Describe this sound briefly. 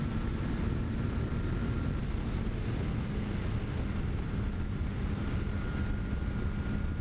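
Kawasaki Z900's inline-four engine running under way.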